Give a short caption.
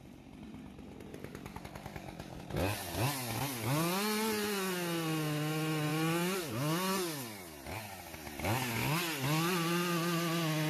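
Husqvarna chainsaw cutting through a maple log, its engine revving up and sagging again and again as the chain bites the wood.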